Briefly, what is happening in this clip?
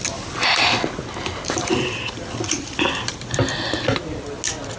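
Small plastic Toy Mini Brands capsule being handled and worked open by hand: irregular light plastic clicks and taps.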